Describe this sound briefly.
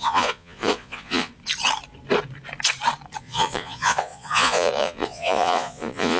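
Person biting and chewing carbonated ice, a dense, continuous run of brittle crunches.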